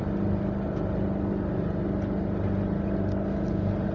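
Sailboat's engine running at a steady speed under way, a continuous low drone with an even throb.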